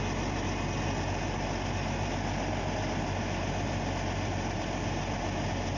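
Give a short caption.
Diesel engine of a log truck running steadily to power its self-loader crane's hydraulics as the grapple swings and lifts logs off the load, with a few faint clicks now and then.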